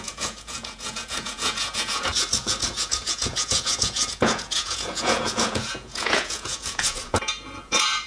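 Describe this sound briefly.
A hand rubbing quickly back and forth over the steel face of the die filer housing around its bearing flanges, with a few sharp clicks among the strokes.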